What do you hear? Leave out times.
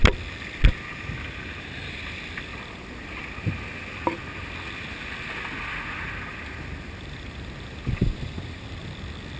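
Muffled underwater sound picked up through a GoPro's waterproof housing hung on a lead jigger: a faint steady hiss broken by scattered sharp knocks on the housing.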